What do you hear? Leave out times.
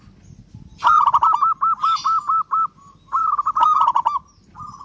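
Zebra dove (perkutut) cooing.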